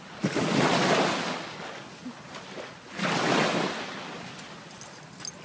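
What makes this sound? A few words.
ocean waves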